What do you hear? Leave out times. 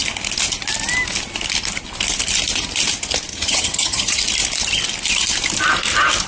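Rhesus macaques cracking peanut shells: a dense, steady crackle of small dry clicks.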